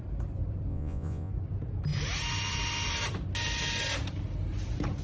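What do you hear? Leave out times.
Small cordless electric screwdriver running in two short spins with a brief break between them, driving in the screws of a battery cover.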